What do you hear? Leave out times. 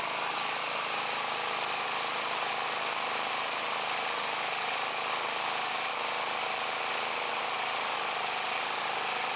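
A 1991 Murray 20-inch push mower's 3.5 hp Briggs & Stratton Classic engine running at a steady speed. It has a newly replaced carburetor diaphragm, the fix for the revving up and down a wrinkled diaphragm causes.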